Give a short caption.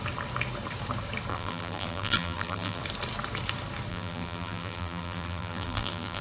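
Battered banana slices deep-frying in hot oil: a steady bubbling hiss with many small pops and crackles scattered through it.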